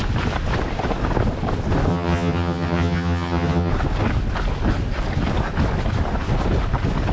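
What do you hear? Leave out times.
Wind rumbling on a running action camera's microphone, a steady low buffeting, mixed with the irregular patter of a pack of runners' footfalls.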